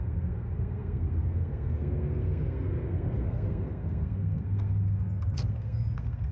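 Steady low outdoor rumble, with faint engine-like hum rising and fading in the middle and a few light clicks about five seconds in.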